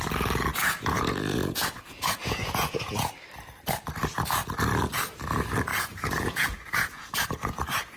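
A French bulldog making low, grumbling growls in bouts while being stroked, with scattered clicks of handling between them.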